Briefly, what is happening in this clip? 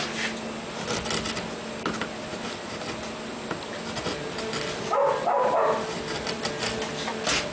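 Stiff bristle brush sweeping wood chips off a freshly carved wooden relief.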